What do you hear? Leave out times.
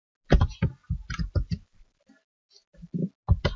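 Computer keyboard typing: two quick runs of keystrokes with a short pause between them.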